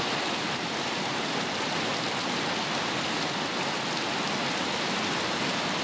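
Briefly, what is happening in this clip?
Steady rain falling on the leaves of a mango tree, an even, unbroken sound that holds at the same level throughout.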